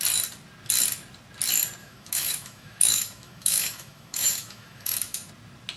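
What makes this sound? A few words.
ratchet wrench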